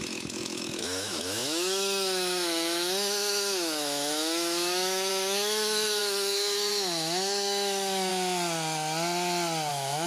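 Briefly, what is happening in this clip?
Stihl MS 362 two-stroke chainsaw at full throttle cutting through acacia (black locust) logs, its pitch sagging and recovering again and again as the chain bites.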